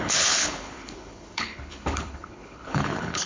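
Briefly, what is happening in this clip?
WIS PrepStar automatic weft-removal machine running steadily as it pulls weft yarns out of a forming fabric.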